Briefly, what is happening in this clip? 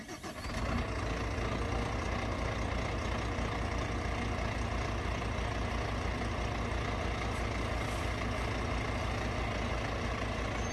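Bus diesel engine starting.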